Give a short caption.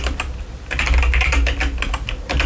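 Typing on a computer keyboard.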